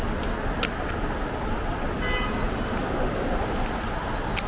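City street traffic with a steady low rumble, heard from a moving bicycle, with a few small clicks and a short faint beep about two seconds in.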